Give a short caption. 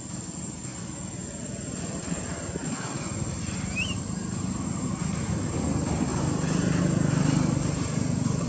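Outdoor background sound: a steady high-pitched insect drone.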